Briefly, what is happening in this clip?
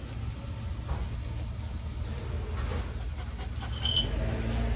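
Papillon dog panting rapidly over a steady low hum.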